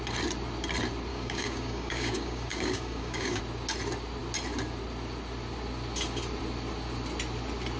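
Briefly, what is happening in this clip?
Metal spatula tapping and scraping on a stainless steel cold plate, smoothing out a frozen layer of rolled ice cream base.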